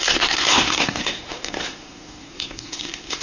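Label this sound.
card pack wrapper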